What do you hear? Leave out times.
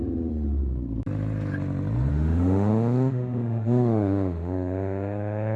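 Chevrolet Corsa's 1.6 four-cylinder engine running through an open, free-flowing dual-tip exhaust, revved again and again in quick blips that rise and fall back to idle.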